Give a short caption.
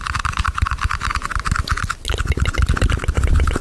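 Close-miked fingertip scratching and tapping on a microphone's metal grille and on a plastic cap fitted over it: a dense, fast run of small scratches and taps.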